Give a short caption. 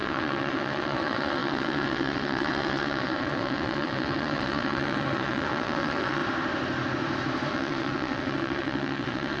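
Solid-fuel rocket motor of an S-300 surface-to-air missile burning at the launcher after a failed launch: a loud, steady rushing noise that holds unchanged throughout.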